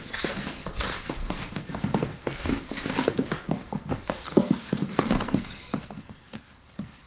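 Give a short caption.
A puppy's claws clicking and scrabbling on a hardwood floor as it scampers about playing.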